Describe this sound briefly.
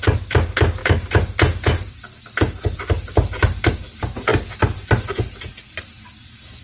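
Kitchen knife finely chopping garlic on a cutting board.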